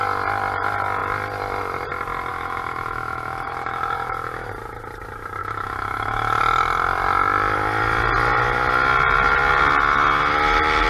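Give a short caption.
Motorized bicycle's small engine running while riding, its pitch rising and falling as it speeds up and slows.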